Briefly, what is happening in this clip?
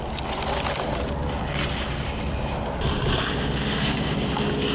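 Muddy puddle water splashing and sloshing as a toy excavator's bucket is dug and scraped through it, with small clicks and knocks of the toy, over a steady low rumble.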